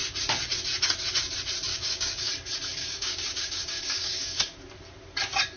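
Sanding pad rubbed back and forth over the plastic body of a 1/25 scale model car in quick short strokes, about four a second, smoothing filler and scratches before primer. The strokes stop about three-quarters of the way through, then a few more come near the end.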